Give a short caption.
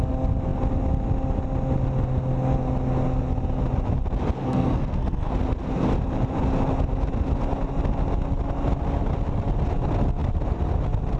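Motorcycle engine running steadily at road speed under a rush of wind noise.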